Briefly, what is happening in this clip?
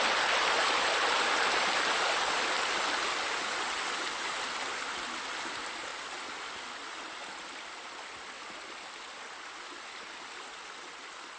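Steady rush of running water, like fountain jets and a spillway splashing into a pool.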